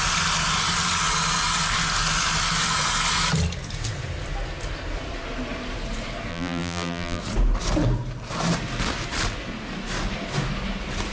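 Bathroom sink tap running over hands being washed, shut off abruptly about three seconds in. Quieter scattered rustles and knocks follow as paper towels are handled to dry the hands.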